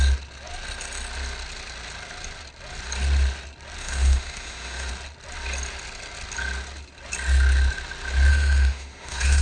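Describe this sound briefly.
Longarm quilting machine stitching through a quilt.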